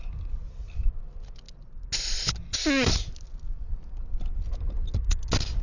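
Metabo HPT NV45AB2 pneumatic coil roofing nailer firing, each shot a sharp hiss of air: twice in quick succession about two seconds in, then once more near the end. Light clicks and scrapes of sheet-metal flashing being handled come in between.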